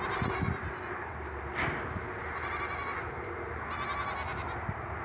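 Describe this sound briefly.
Goats bleating now and then.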